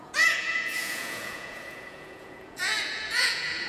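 Beluga whale calling in air with its head raised out of the water: a call about a third of a second in that glides briefly upward, then holds and fades over a second or so, followed by two more calls close together near the end.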